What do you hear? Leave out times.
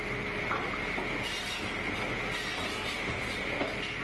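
Firewood processor running steadily.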